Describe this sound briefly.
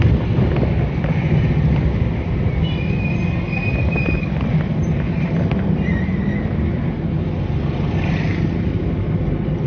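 Steady low rumble of a van driving along a paved road, its engine and road noise heard from inside the cabin.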